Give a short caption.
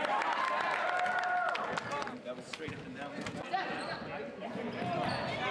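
A basketball bouncing and being dribbled on a hardwood gym floor during a game, with players' and spectators' voices echoing in the hall.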